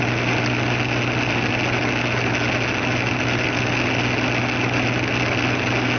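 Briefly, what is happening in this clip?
Motor scooter engine running steadily under way, a constant low drone.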